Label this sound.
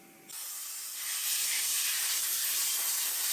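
compressed air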